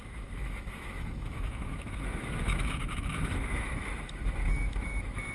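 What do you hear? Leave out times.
Airflow buffeting the microphone of a paraglider pilot's camera in flight: a steady rushing rumble with hiss that swells and eases.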